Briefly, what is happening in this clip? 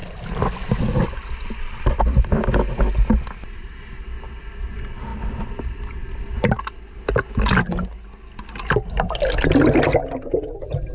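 Water sloshing and gurgling close to the microphone, with two louder surges and a run of sharp clicks and knocks in the later part.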